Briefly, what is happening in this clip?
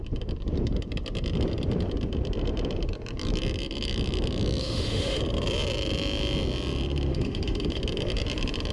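Yamaha Grizzly 700 quad's engine running under way, its pitch rising and falling with the throttle.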